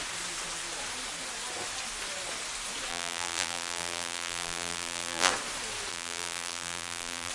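Steady rain falling, with two sharp taps, about three and a half and about five seconds in, the second the louder.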